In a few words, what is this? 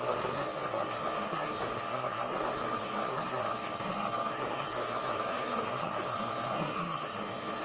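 subway train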